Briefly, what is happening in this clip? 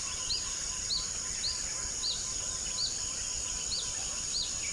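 Steady rain falling, with a steady high insect drone.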